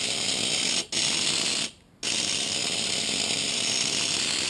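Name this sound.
toy car motor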